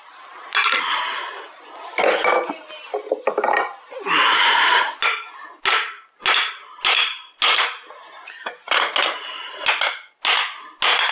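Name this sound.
hammer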